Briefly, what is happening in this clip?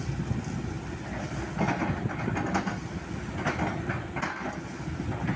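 Sany SY215C excavator's diesel engine running under hydraulic load while its bucket chops and splits an oil palm trunk, with irregular cracks and thuds of breaking wood throughout.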